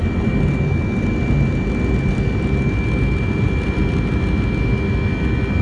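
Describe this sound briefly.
Airbus A318's CFM56 jet engines at reduced takeoff thrust, heard inside the cabin: a steady deep rumble with a high, even fan whine over it through takeoff and climb-out.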